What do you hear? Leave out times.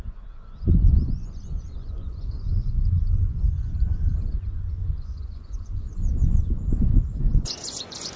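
Wind buffeting the microphone in irregular low gusts.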